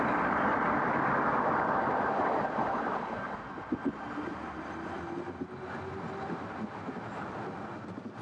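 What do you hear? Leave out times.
Sydney Tangara electric suburban trains moving through stations, their traction motors whining.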